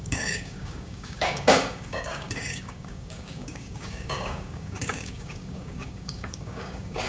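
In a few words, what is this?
fork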